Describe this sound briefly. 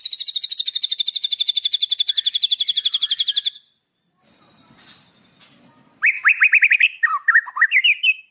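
White-rumped shama (murai batu) singing.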